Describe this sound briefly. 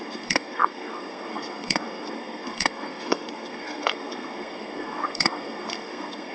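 Computer mouse clicks.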